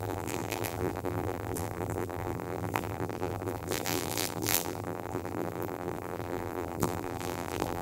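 A small knife cutting through soft ripe mango flesh held in the hand: faint wet scrapes and small scattered taps, over a steady low hum.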